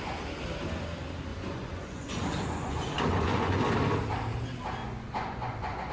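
Vehicles driving off a ferry onto a steel loading ramp: a low, steady engine drone, swelling as a car passes close about three to four seconds in, with a few clanks of tyres on the ramp's metal plates.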